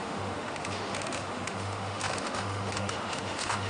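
Bicycle rolling along the boardwalk with a steady low hum and scattered light ticks and rattles. Birds give two short, sharp calls that fall in pitch, about two seconds in and near the end.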